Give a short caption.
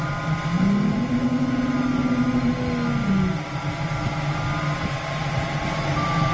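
Glider's audio variometer.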